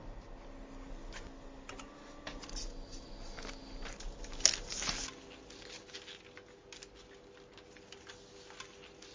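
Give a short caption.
Ampex MM-1200 multitrack reel-to-reel tape recorder being loaded by hand: metal reel and transport clicks and knocks.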